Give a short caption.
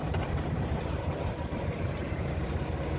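PACCAR MX-13 diesel of a Peterbilt 579 truck tractor, emissions-deleted, idling steadily with a low, even hum.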